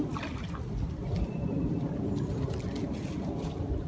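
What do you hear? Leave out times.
Fast-flowing stream running and trickling.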